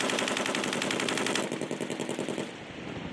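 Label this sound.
machine gun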